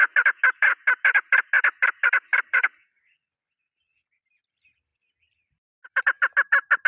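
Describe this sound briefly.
Chukar partridge calling.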